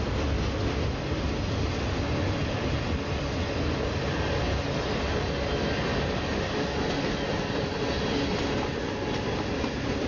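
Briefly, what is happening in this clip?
Freight cars of a passing mixed freight train (tank cars, boxcars and covered hoppers) rolling by: the steady, loud noise of steel wheels running on the rails, heaviest in the low end.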